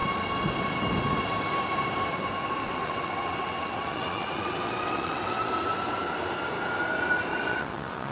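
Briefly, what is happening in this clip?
Adelaide Metro electric train passing close.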